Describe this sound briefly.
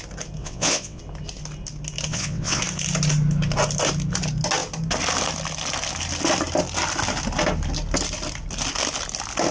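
Clear plastic bags crinkling as they are handled and pulled open, with many small sharp clicks and taps throughout.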